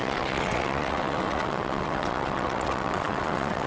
вулиця Гліба Успенського, Вінниця, Вінницька область, Україна - Alley12,7sound10Roshenplant
Ukraine / Vinnytsia / project Alley 12,7 / sound #10 / Roshen plant